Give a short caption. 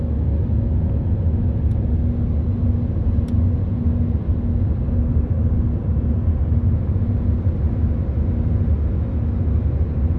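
Airbus A319-132's IAE V2500 turbofan engines heard from inside the cabin while climbing: a steady, loud rumble of engine and airflow with two constant droning tones, one low and one higher.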